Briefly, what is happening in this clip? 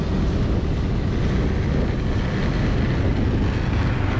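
Wind buffeting the microphone of a pole-held action camera on a moving Honda scooter, steady and loud, with the scooter's small engine running underneath.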